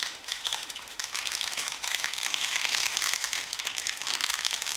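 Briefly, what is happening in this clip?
Barbet puppies play-fighting, their growls and yips over a constant crackling and rustling of a paper-and-plastic muffin package being chewed and torn apart.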